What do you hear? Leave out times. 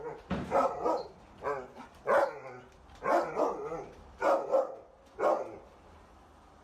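A dog barking.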